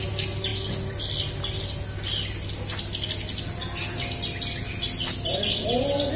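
Swiftlet calls: high, rapid twittering in repeated bursts about twice a second, over a steady low hum. A droning tone steps up in pitch and holds from about five and a half seconds in.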